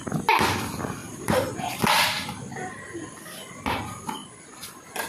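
A handful of sharp, spaced-out knocks from a ball game on a hard tiled floor: a small ball and broom-bats striking the tiles, with a child's voice briefly in between.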